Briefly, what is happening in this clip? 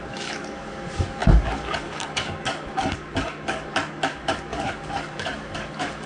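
Wire whisk beating eggs and milk in a plastic bowl.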